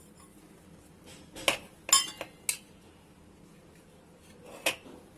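Metal spoon clinking against a steel bowl while stirring custard powder into milk: a few separate sharp clinks about one and a half to two and a half seconds in, and one more near the end.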